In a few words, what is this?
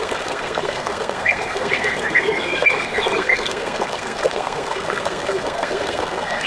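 stream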